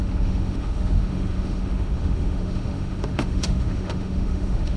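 Suzuki outboard motor running steadily at slow trolling speed, a low hum with water and wind noise on the boat. Two sharp clicks come a little past halfway.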